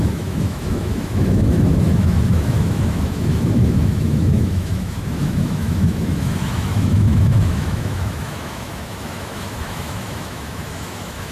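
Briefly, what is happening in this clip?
Thunderstorm.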